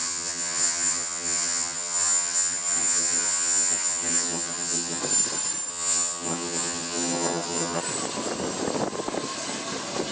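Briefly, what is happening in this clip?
Bell UH-1 Huey's turbine engine spooling up during start: a high whine that rises in pitch, holds steady.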